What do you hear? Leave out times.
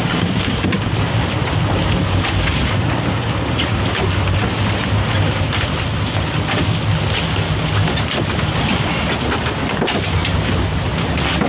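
A fishing boat's engine running steadily under way, with wind noise on the microphone. A few sharp knocks stand out.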